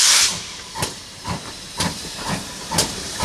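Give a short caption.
GWR Hall class 4-6-0 steam locomotive 4930 'Hagley Hall' starting away with its train.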